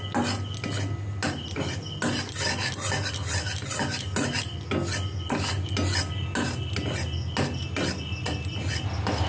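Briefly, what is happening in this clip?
A metal spoon scraping and clinking rapidly against an aluminium kadai as sugar is stirred while it melts and caramelizes over a gas flame.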